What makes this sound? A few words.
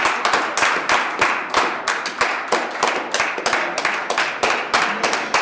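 applause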